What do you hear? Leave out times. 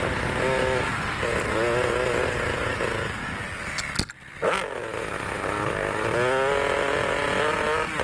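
Enduro dirt bike engine being ridden along a trail, its revs rising and falling again and again with the throttle.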